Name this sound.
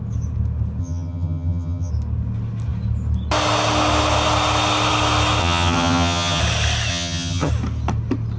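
router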